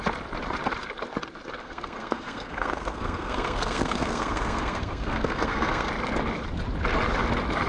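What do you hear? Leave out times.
Mountain bike riding fast down a gravel forest trail: tyres rolling over loose stones with many small clicks and knocks from the bike rattling, and wind on the microphone.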